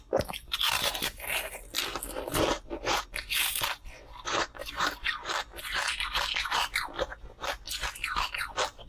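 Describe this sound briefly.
Close-miked biting and chewing of frozen ice: dense, irregular crunching and crackling as the ice breaks up in the mouth, with no pauses.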